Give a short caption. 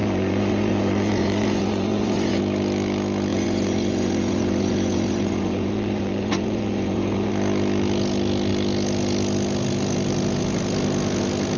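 Blower of a home-built hot-air soldering gun running steadily: a motor hum with the hiss of the air stream.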